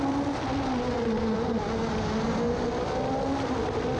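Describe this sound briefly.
Open-cockpit sports-prototype race car's engine heard from the cockpit, driven hard.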